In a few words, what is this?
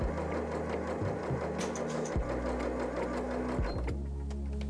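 sewing machine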